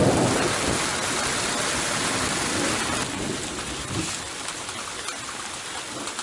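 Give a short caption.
Steady heavy rain with thunder.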